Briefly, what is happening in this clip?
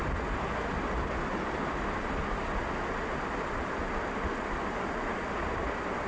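A steady low rumble of background noise, strongest in the deep bass, with small swells in loudness and no distinct events.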